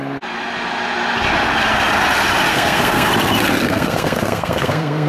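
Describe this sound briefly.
Rally cars accelerating hard past on a tarmac stage, one after another: each engine revs up, drops back at a gear change, and climbs again. The sound switches suddenly from one car to the next a few times.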